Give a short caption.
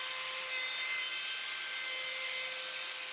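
Handheld router with a radius (roundover) bit cutting the edges of wooden stair treads: a high motor whine over a hiss of cutting.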